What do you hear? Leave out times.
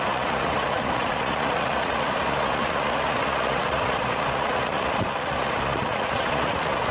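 Caterpillar C15 14.6-litre inline-six turbo diesel of a 2001 Kenworth W900B semi truck idling steadily, with a few short clicks.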